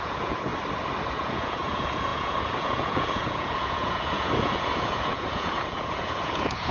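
Two Norfolk Southern diesel locomotives rumbling past at the head of a freight train, with a steady high whine over the engine and wheel noise, as the train slows for a signal.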